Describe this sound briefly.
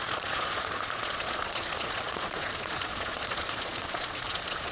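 Sliced onions sizzling as they fry in a carbon steel pan over a campfire, with scattered pops.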